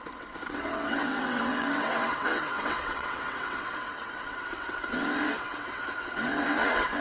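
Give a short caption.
2007 KTM 250 XC-W single-cylinder two-stroke engine running, its pitch rising and falling over and over as the throttle is opened and closed.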